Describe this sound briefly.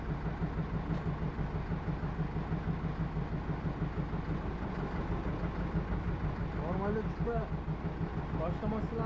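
A small fishing boat's engine idling steadily with a fast, even throb.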